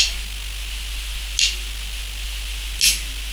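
Three sharp, evenly spaced clicks about a second and a half apart, over near silence.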